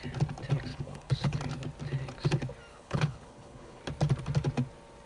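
Typing on a computer keyboard: a run of quick key clicks in short bursts, over a low hum that comes and goes.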